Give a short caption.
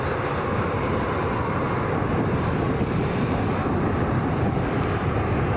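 Boeing 737-800's twin CFM56 jet engines at take-off thrust during the take-off roll: a loud, steady roar.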